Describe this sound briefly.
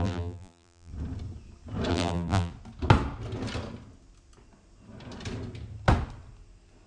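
Kitchen cabinet drawers sliding open and shut with a scraping rumble, each closing with a sharp knock.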